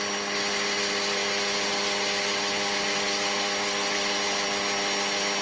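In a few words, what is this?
drill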